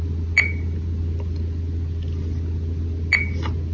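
RadioMaster TX16S radio transmitter giving two short beeps about three seconds apart as its menu is stepped through, over a faint low steady hum.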